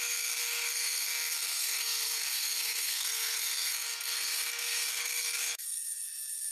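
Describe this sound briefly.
Corded angle grinder grinding the edge of a steel tube. Its whine dips and recovers several times as it bears on the metal.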